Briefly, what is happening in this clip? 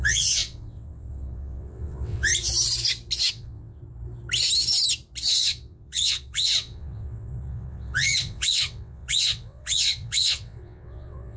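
Baby macaque screaming in fright.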